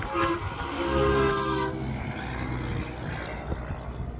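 Semi-truck air horn sounding a short toot, then a blast of about a second with several tones at once, over the rumble and tyre rush of trucks passing on the highway.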